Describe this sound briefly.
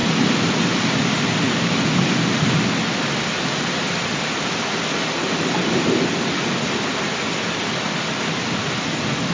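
Steady rain falling, with low rolls of thunder rumbling in several times.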